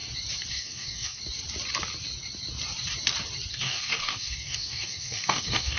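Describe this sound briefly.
Knife blade scraping bark off an orange tree branch to girdle it for air-layering: short, faint scratches and clicks. A steady high-pitched drone runs underneath throughout.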